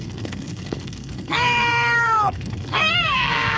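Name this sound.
wailing cry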